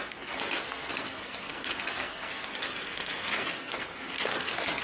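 Dry granular gypsum pouring from a paper sack into a plastic tote piled with dry amendments: a continuous grainy rush of falling grains that swells and eases unevenly.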